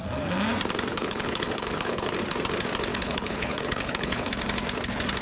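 Car engine revved up quickly and held on a two-step launch limiter, its exhaust firing a rapid, continuous string of pops and bangs.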